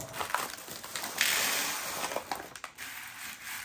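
Frozen mixed vegetables (peas, corn, carrots, green beans) tipped from a plastic bag into a glass baking dish. Scattered clicks come first, then a dense rattling rush as the pieces pour out about one and a half seconds in, then quieter crackling as the pieces settle and are spread by hand.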